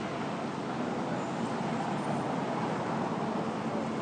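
Steady city street traffic noise, a continuous wash of passing cars, with a few faint high-pitched squeaks about one and a half seconds in.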